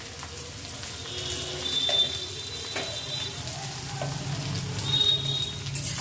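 Chopped carrots and yardlong beans sizzling gently in hot oil and ghee in a metal kadai over a very low gas flame, with the odd light knock of a spatula against the pan.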